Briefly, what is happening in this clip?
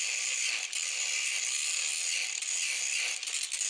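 Corded angle grinder with an abrasive disc grinding metal: a steady motor whine under a harsh, sparking hiss, the pitch sagging and recovering each time the disc bites.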